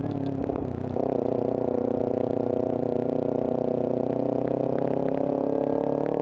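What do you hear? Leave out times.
Motorcycle engine pulling hard through a run of bends.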